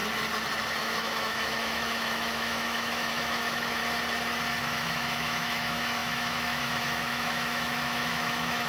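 Trio electric countertop blender running steadily, its motor whirring as it purées prawns. It is switched off about 8.5 seconds in and the motor spins down.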